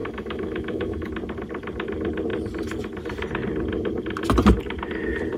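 Small motor of a rotating display turntable running: a rapid, even clicking over a low steady hum. Near the end there is a single louder knock as the model car is handled on it.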